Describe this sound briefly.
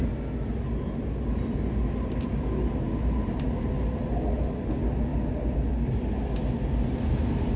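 Steady rumble of a WMATA 2000-series Metro railcar running on its rails, heard from inside the car as the train passes from open track into a tunnel.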